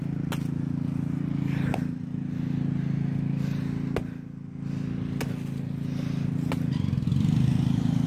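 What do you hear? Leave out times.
A small engine runs steadily, with scattered sharp knocks and clicks over it.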